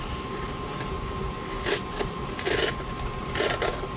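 Three short scraping rubs about a second apart, from fingers working at a stuck insole inside a leather dress shoe. They sit over a steady low hum with a thin steady tone.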